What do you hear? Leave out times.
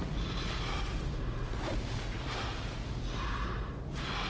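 A man's heavy, noisy breaths, a few hissing inhales and exhales, over a low steady rumble.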